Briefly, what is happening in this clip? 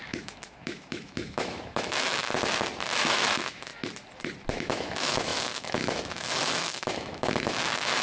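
Consumer fireworks battery (cake) firing shot after shot.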